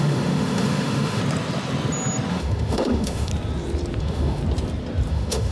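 Low, quiet hum of an electric mobility scooter driving over dirt, then a single knock a little after two and a half seconds in and a few light clicks near the end.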